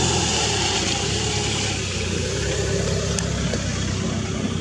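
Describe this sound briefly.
An engine running steadily: a low, even hum with a broad hiss over it, unchanging throughout.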